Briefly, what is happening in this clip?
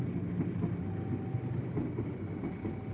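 Indonesian passenger train coaches rolling past on the rails, with a dense steady wheel rumble and clatter.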